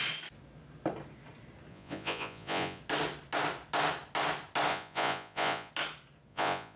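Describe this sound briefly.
Hammer striking a masonry chisel to chip old ceramic tile off a countertop.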